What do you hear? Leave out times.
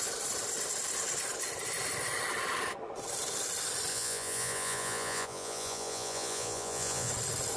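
Turning tool cutting into wood spinning on a lathe: a continuous rough hiss of shavings being peeled off, broken by brief gaps as the tool lifts off the wood about half a dozen times.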